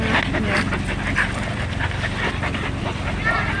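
A husky on a leash panting close by, in short breathy bursts.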